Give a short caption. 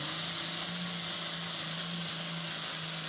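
Turbocharged John Deere diesel pulling tractor at full power dragging a weight-transfer sled, with a high turbo whistle over the engine note.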